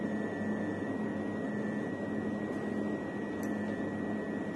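Steady hum of a running cryostat's refrigeration unit, with a thin high whine over it and one faint click about three and a half seconds in.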